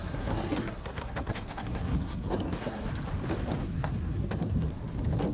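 Wind buffeting the microphone in a heavy low rumble, over water rushing and splashing past a moving rowing shell, with scattered sharp clicks and knocks from the sculling oars in their oarlocks.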